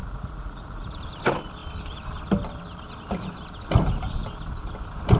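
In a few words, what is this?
model airplane engine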